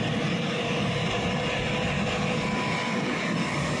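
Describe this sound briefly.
Steady din of factory-floor machinery.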